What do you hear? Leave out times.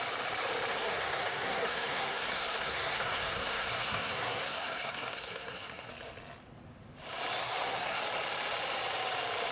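Electric jigsaw cutting through the steel casing of an oil filter: a steady, rattling motor-and-blade noise whose pitch wavers as the blade bites.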